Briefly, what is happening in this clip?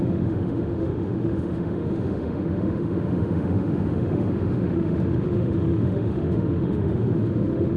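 Steady road and engine rumble heard from inside a moving car, slowly growing a little louder.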